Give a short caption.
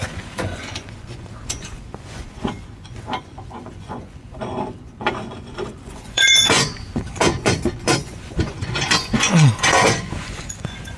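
Metal clinking, clanking and rattling as a tow bar is worked loose and taken off an old VW Beetle.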